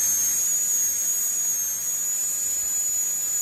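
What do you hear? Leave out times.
High-speed dental air-turbine handpiece with a round bur whining at a high pitch as it cuts out a filling plug from a molar. Its pitch falls away each time it is eased off and climbs back as it speeds up again, several times.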